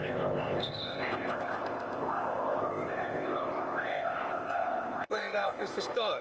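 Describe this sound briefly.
Many voices talking and calling at once, too mixed to make out words.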